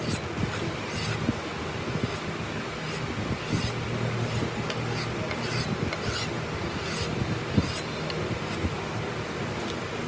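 A kitchen knife blade drawn back and forth over a leather paddle strop, honing and polishing its edge. It makes a dry rubbing swish about one and a half times a second.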